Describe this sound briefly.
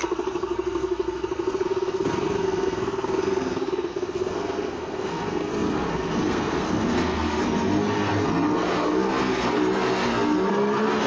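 Yamaha Ray ZR scooter's single-cylinder engine running with an open cone air filter in place of the stock air filter, which makes its intake sound louder.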